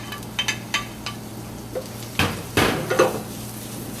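A wooden spatula clicks and scrapes as chopped onion and leek are pushed off a plate into a frying pan, over a light sizzle. About halfway through come two louder knocks as the pan is shifted on the gas range's cast-iron grate.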